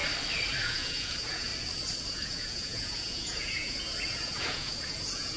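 Steady drone of insects with a thin, unbroken high tone, mixed with a few faint short chirps.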